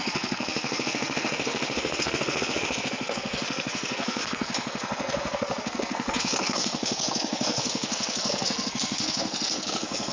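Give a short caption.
Small engine of a homemade go-kart running steadily, swelling louder and easing off several times.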